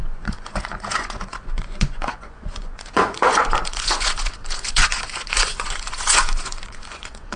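Wrappers on a sealed trading-card box and its foil pack crinkling and tearing as they are opened, in irregular rustles and short rips.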